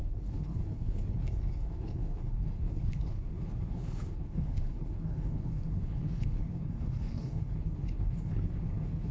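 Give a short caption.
Steady low rumble of a car driving along a concrete highway, heard from inside the cabin: engine and tyre noise.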